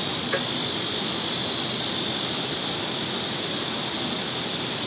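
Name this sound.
cicada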